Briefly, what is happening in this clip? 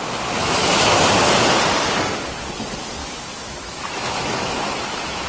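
Small Mediterranean waves breaking and washing up a sandy beach.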